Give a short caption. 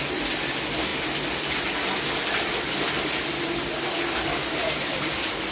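Steady rain falling, heard as a continuous, even hiss of water.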